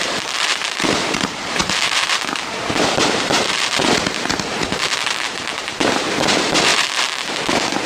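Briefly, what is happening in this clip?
Ground-launched fireworks firing shot after shot.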